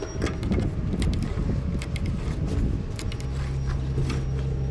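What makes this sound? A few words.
engine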